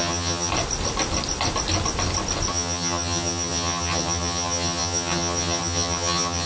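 A cricket chirping steadily in an even pulse of one high tone, about nine pulses a second, over a low hum and a few faint clicks.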